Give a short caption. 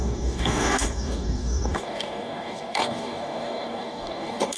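Kitchen utensils clicking and tapping irregularly: a metal fork against a ceramic plate as roasted eggplant flesh is scraped from its charred skin, and plastic dishes being handled.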